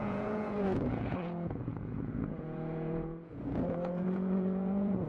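Ford Fiesta R5 rally car's turbocharged 1.6-litre four-cylinder engine at high revs as the car passes at speed. The revs drop sharply about half a second in, the engine is quieter for a moment, then it climbs again and drops sharply once more near the end.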